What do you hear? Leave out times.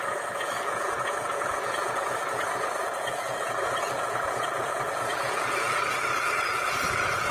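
Radio-controlled model truck running, a steady mechanical whir from its motor and drivetrain that grows louder and softer several times as it drives.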